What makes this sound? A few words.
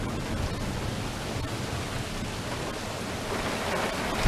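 rain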